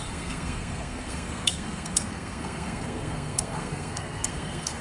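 Steel spanners clinking against the camshaft sprocket bolts and each other as they are fitted and worked: about six short, sharp metallic clinks over a steady background hum.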